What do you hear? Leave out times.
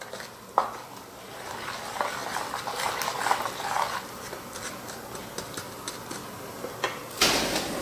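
A spoon stirring and scraping thick, wet chili seasoning paste in a stainless steel bowl.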